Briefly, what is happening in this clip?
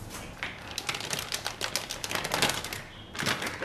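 Plastic piping bag crackling and rustling while it is handled and filled with the mascarpone cheese mixture.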